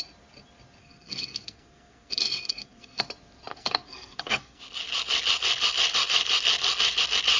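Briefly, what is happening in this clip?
A small wire brush scrubbing fast back and forth over the corroded copper-alloy crown emblem of a WWI German belt buckle, a rapid, even, scratchy rhythm. Light handling clicks come first.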